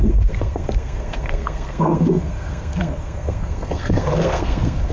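Kayak paddle handling: scattered knocks and clicks of the paddle and gear against the kayak, with light water sounds from the paddle.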